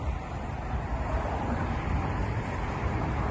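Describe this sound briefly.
Golf cart's gas engine running steadily at idle through its custom muffled exhaust, a low, even running sound.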